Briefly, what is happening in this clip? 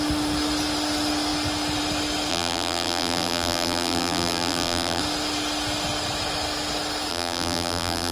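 A 1325 CNC router's 4.5 kW air-cooled spindle running at constant speed while its bit carves a design into an MDF sheet. The sound is a steady whine over a continuous rushing noise, which only swells and dips slightly in loudness.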